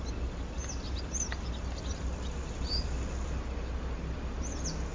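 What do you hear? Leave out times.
Small songbirds chirping.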